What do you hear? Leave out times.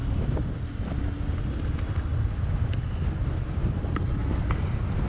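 Wind buffeting the microphone: a loud, steady low rumble, with a few faint ticks through it.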